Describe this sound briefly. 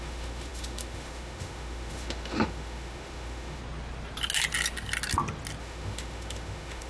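A few soft taps of handling.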